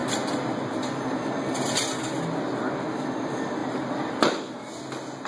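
Steady rumbling room noise with several sharp knocks or slaps. The loudest knock comes just before four and a half seconds in.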